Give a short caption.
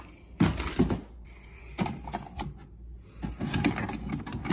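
Scattered knocks and clicks of someone handling a Keurig single-cup coffee maker, opening the brewer and setting a K-cup pod in place.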